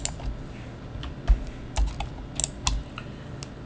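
Computer keyboard keys clicking as someone types, irregular keystrokes a few a second with short pauses between them.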